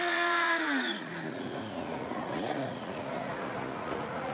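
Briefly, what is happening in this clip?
Honda CBR1100XX Blackbird drag bike's inline-four engine held at high revs during a burnout, the rear tyre spinning.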